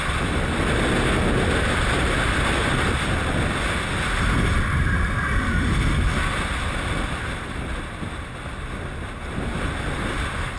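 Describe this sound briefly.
Skis hissing through powder snow, with wind rushing over the microphone.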